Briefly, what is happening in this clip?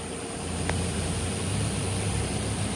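Steady outdoor background noise: an even hiss with a constant high-pitched insect drone over it.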